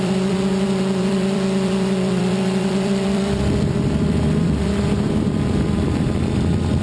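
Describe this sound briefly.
DJI Phantom 2 quadcopter's motors and propellers humming steadily in flight, heard through a camera carried on the drone itself.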